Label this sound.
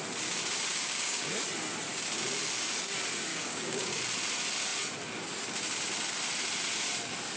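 motorcycle engines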